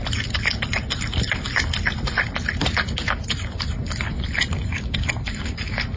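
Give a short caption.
Opossum chewing at close range.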